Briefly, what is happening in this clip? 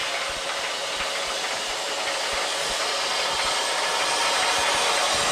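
Prussian T11 tank steam locomotive approaching with a steady hiss of escaping steam that grows louder as it comes near.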